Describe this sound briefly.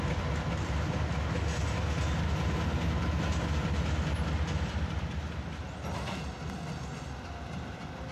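Freight train of covered hopper cars rolling past with a heavy low rumble and wheel clatter.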